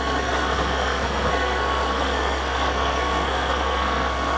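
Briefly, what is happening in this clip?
Fire truck engine running steadily at idle, with a steady high whine over it.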